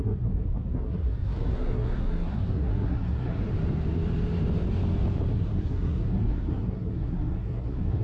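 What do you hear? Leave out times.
Motorcycle engine running while riding, its note rising and falling with the throttle, under heavy wind buffeting on the microphone.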